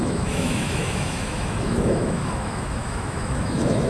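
A person taking one slow, deep breath in and out through the mouth: a soft airy hiss early on, then a softer breathy exhale. A steady faint high tone and a low background rumble run underneath.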